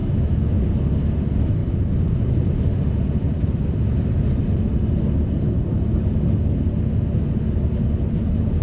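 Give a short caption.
Steady low road-and-engine rumble of a car driving along.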